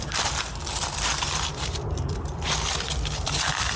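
Footsteps on loose river-rock gravel: an irregular series of soft crunches.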